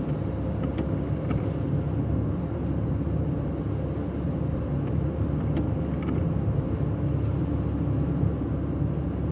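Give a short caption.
Car driving on a wet road in rain, heard from inside the cabin: a steady low rumble of engine and tyres.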